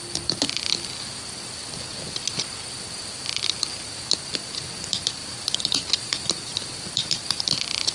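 Loom hook and rubber bands lightly clicking and snapping against the plastic pegs of a rubber-band loom as the bottom bands are looped over, in irregular clicks with a few quick clusters.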